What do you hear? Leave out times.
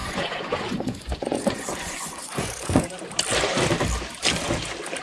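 Ryobi spinning reel being cranked to wind in a hooked fish, its gears running with a stream of small clicks, along with frequent knocks and bumps against the boat.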